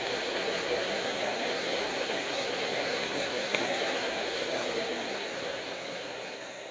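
A small waterfall on a mountain torrent pouring into a rock pool: a steady, even rush of white water that fades out over the last second or so and stops.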